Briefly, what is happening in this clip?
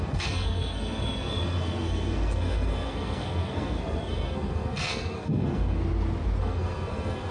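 Loaded barbell with iron plates set down on a lifting platform between deadlift reps.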